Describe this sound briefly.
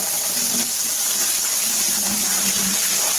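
High-pressure water jet blasting against a paper hornet nest and the shed wall.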